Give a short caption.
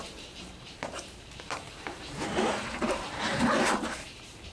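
Close-up kitchen handling sounds from dough preparation: soft rubbing and scraping strokes, with four sharp clicks or taps spread through.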